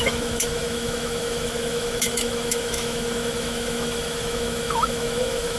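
A steady hum in the room, with a few sharp clicks of a stone chess piece being moved and set down on a stone board: one about half a second in, then a quick cluster a little after two seconds.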